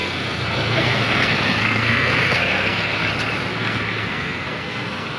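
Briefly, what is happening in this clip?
Motor vehicle engine running close by.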